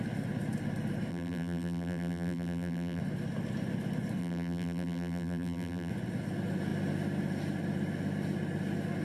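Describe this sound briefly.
Diesel engine idling sound from a sound-fitted model Class 221 Voyager standing still: a steady low engine note that steps up and down a few times.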